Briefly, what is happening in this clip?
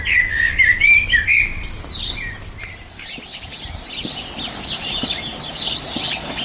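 Wild songbirds singing.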